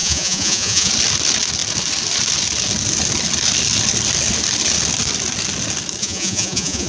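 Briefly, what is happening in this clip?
Rain falling on a moving car's windshield and roof, heard inside the car over a steady low road and engine rumble.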